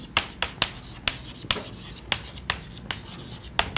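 Chalk writing on a blackboard: a string of irregular sharp taps and short scratches as the chalk strikes and drags across the slate.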